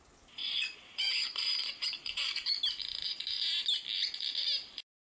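Recorded swallow twittering: a fast, dense run of high chirps and warbles that stops about four and a half seconds in.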